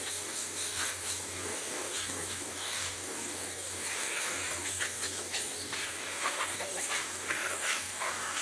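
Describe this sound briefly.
Compressed-air blow gun hissing steadily, blowing off the bare metal before it is coated.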